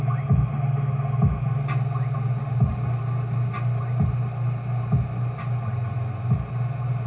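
Bass-heavy hip-hop instrumental beat with no vocals: a steady deep bass tone under kick-drum thumps, with a sharper snare-like hit about every two seconds.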